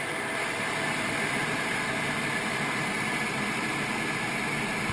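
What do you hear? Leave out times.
Steady in-flight cockpit noise of a MiG-29UB: the hum of its twin RD-33 turbofan engines mixed with the rush of air over the canopy, with a few faint knocks.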